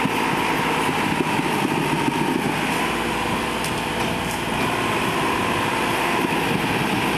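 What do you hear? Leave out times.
New Holland 4710 4WD tractor's three-cylinder diesel engine chugging at low revs with a loaded sand trolley hitched.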